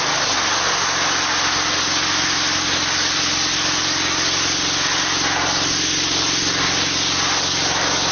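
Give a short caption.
Pressure washer spraying water from a wand with a white 40-degree tip onto concrete, a loud steady hiss with the pressure washer's engine running underneath.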